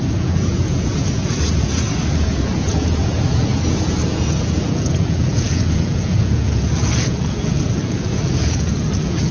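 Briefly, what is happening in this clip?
Steady low outdoor rumble, like wind on the microphone or distant traffic.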